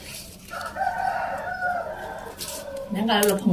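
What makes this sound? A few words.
rooster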